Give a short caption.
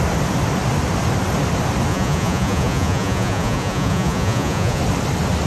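Rain falling steadily: a dense, even hiss with no let-up.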